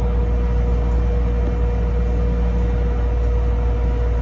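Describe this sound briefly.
Steady low background rumble with a constant mid-pitched hum, unchanging throughout, like a running machine or distant traffic.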